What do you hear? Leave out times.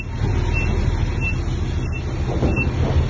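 Bulldozer's diesel engine running under load.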